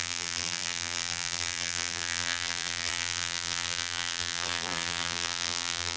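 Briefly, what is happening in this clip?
Pork belly and marinated meat sizzling steadily on a hot round grill pan, with a few faint clicks.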